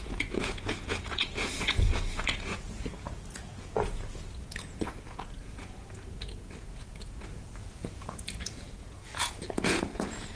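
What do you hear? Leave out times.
Close-miked eating: chewing and biting with frequent crisp crunches and wet mouth sounds.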